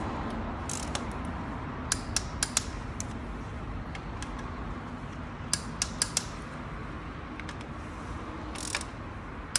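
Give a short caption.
Hand ratchet wrench clicking and metal tools clinking against the engine's bolts as they are tightened, sharp clicks coming in irregular quick clusters.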